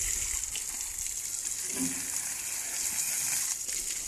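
Water from a garden hose spraying onto a motor hoe (rotary tiller) as it is washed: a steady hiss of spray and splashing.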